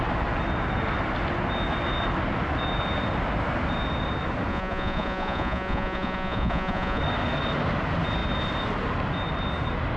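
Steady rumble of bus engines and road traffic at a busy bus station, with a high beep repeating a little more often than once a second, the reversing alarm of a vehicle backing out.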